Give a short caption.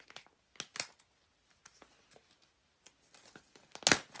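Paper and lace scraps rustling and crinkling as they are handled and laid out on an envelope, in short scattered bursts with small taps.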